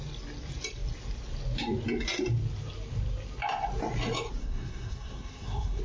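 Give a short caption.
A metal ladle scooping fried chicken out of an aluminium pressure cooker, scraping and clinking against the pot and a steel plate.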